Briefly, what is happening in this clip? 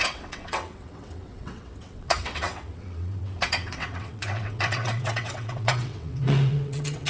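Steel washers and nylock nuts clinking against bolts and a steel channel as they are fitted and spun on by hand: many small, irregular metallic clicks.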